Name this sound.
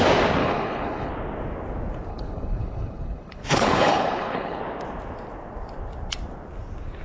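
pistol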